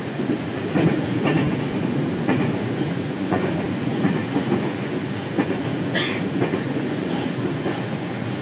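Steady rumble of a moving passenger train heard from inside the carriage, with scattered light clicks and knocks and one brief sharper noise about two-thirds of the way through.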